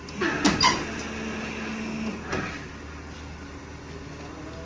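Large hydraulic press working: a loud metallic clatter about half a second in, a brief steady whine, and another clank about two and a half seconds in, over a constant low machine hum.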